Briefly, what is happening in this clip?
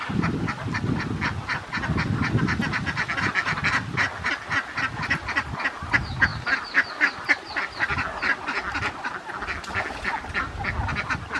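A large flock of domestic ducks quacking continuously, many calls overlapping in a rapid chatter.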